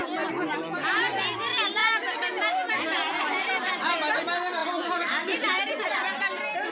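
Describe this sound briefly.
Many women's voices talking over one another in a lively crowd chatter, with no single voice standing out.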